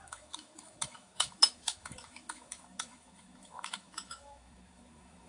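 Metal spoon clinking against a glass bowl while stirring a thick slime mixture. The clinks come quick and irregular and stop about four seconds in.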